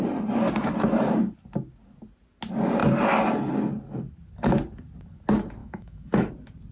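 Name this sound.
lunch box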